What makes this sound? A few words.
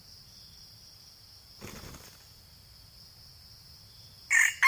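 rooster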